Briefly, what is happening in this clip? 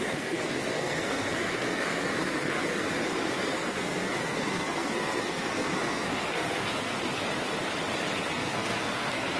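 Steady rush of flowing stream water.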